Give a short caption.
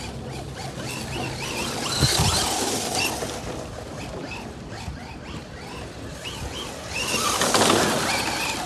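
Traxxas Rally electric RC car driving over a lawn covered in dry leaves: a high motor whine with the rush of its tyres through the leaves, swelling louder several times as the car passes near.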